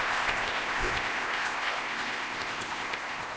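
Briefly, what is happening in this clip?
Concert-hall audience applauding, greeting the soloist as he walks on stage.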